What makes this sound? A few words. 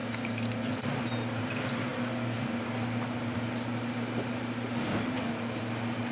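toy garbage truck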